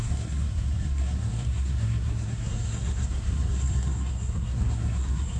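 Norfolk Southern SD70ACE diesel-electric locomotive's EMD 16-cylinder two-stroke engine running with a steady low rumble as it leads a stack train slowly closer. A faint high whine sits above it, slowly dropping a little in pitch.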